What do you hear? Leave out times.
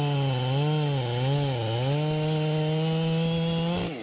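Husqvarna 3120XP chainsaw's large two-stroke engine running at full throttle, its chain cutting into the base of a thick rain tree trunk, the engine note wavering as the bar loads up in the cut.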